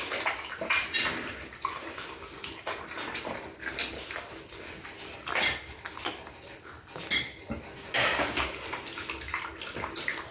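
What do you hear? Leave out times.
Small dog eating from a china plate: faint, irregular wet chewing and licking, with scattered sharp clicks of teeth and food.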